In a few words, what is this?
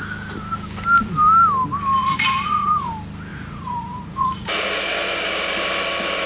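circular saw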